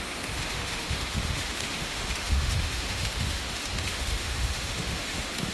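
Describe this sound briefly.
Steady hiss of running and dripping water in a soaked forest, with scattered small drips. Uneven low rumbles of wind on the microphone come and go.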